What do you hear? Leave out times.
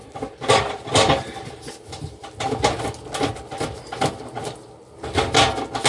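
Irregular knocks, clicks and clatter of objects being handled, coming in uneven bursts with short quiet gaps between.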